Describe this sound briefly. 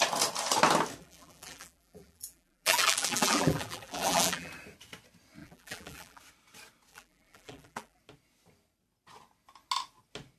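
Boombox parts being handled and pulled apart, metal and plastic clattering and rattling.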